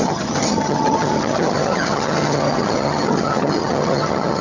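Narrow-gauge passenger coaches rolling past slowly, their wheels running on the rails with irregular clicks and knocks over the rail joints. A brief wheel squeal comes about a second in.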